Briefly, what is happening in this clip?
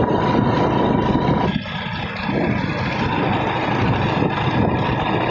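Steady engine and road or traffic noise.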